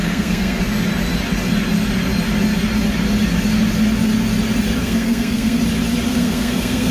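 Helicopter engine and rotor running on the ground just after start-up, heard from inside the cabin: a loud steady drone whose low hum slowly rises in pitch.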